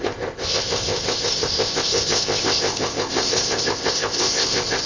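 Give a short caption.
A small engine running steadily with a fast, even pulse.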